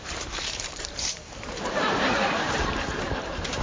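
A man biting into and chewing a raw hot pepper, with short crunches in the first second or so, then a louder breathy, rushing noise from about two seconds in.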